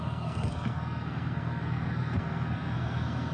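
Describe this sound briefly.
Garbage truck's diesel engine running steadily at idle.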